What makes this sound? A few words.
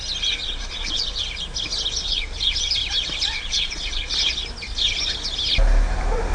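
birds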